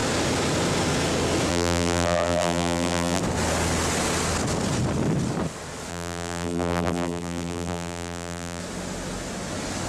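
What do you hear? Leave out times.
Small plane's engine running with wind rushing through the open jump door.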